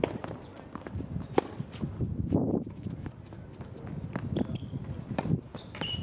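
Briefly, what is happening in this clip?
Tennis rallies on a hard court: a string of sharp racket strikes and ball bounces at irregular intervals, with players' footsteps.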